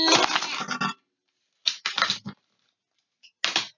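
Cards and small toys handled inside a metal tin case: two short rattling bursts, about two seconds in and near the end, after a voice trails off in the first second.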